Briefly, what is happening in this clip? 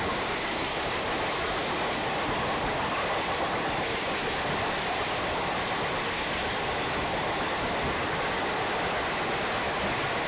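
Mumbai suburban electric multiple unit running at about 95–100 km/h: a loud, steady rush of wind and wheel-on-rail noise. It is mixed with the running of a long-distance express train on the parallel track alongside.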